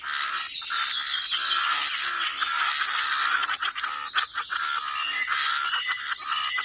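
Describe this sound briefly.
Pond frogs croaking in a dense, continuous chorus.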